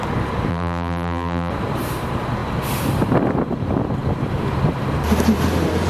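Tour bus engine running under road noise, with two short air-brake hisses about one and a half and two and a half seconds in and a deeper engine hum near the end.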